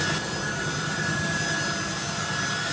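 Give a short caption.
Turbofan jet engines of a C-17 Globemaster III transport aircraft running as it rolls along the tarmac.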